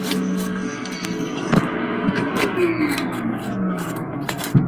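Vacuum cleaner running in the background, a steady hum whose pitch slides down about halfway through. Several sharp knocks and clicks of things being handled on the table.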